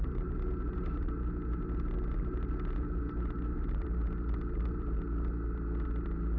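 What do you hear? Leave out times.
Honda CRF250L's single-cylinder four-stroke engine running under way, its pitch rising and falling with the throttle, over a heavy low rumble.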